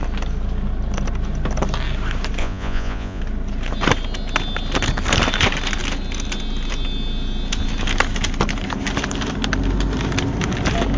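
Mercedes-Benz Citaro city bus engine idling at a stop, a steady low hum heard from behind the bus, with frequent short sharp crackles over it.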